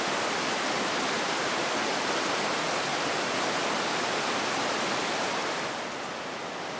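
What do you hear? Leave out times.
Shallow, fast river water rushing steadily over stones.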